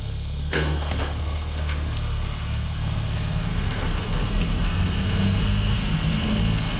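Deep, steady bass drone from bare loudspeaker drivers wired to a small amplifier board, with one sharp click about half a second in.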